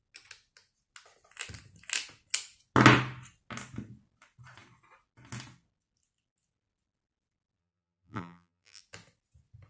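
Small clicks and knocks of hands swapping 3M radial bristle polishing discs on a mandrel and handling a rotary tool handpiece on a wooden bench. There is a louder thunk about two and a half seconds in, then a pause of a couple of seconds before a few last light taps.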